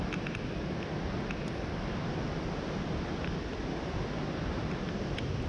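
Steady rushing of falling water from a waterfall, an even roar with no breaks, with a few faint short high clicks over it.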